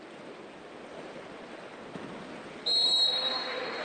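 Echoing indoor-pool ambience with water splashing from swimming water polo players, then about three seconds in a water polo referee's whistle gives one long, high blast, the loudest sound.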